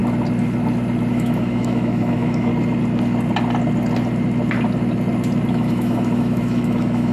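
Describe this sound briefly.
Aquarium water trickling over a steady low electrical hum from the tank equipment, with a few brief knocks and splashes as a hand net works through the water.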